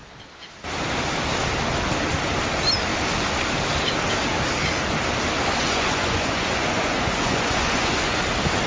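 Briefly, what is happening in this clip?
Water rushing and splashing in the bow wave of a large tanker as its hull pushes through the sea, mixed with wind noise on the microphone.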